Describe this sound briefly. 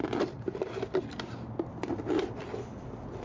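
A Spyderco Resilience folding knife cutting around a plastic 2-litre soda bottle as the bottle is turned.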